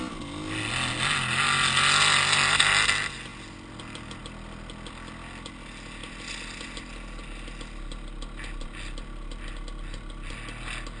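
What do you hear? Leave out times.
Off-road single-cylinder engine being ridden hard over sand dunes, its revs rising and falling as the throttle is worked.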